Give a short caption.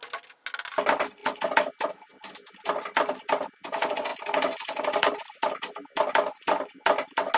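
Hand chisel paring oak by hand: a quick run of short scraping cuts that tick like a clock.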